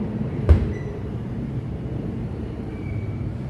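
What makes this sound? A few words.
punching bag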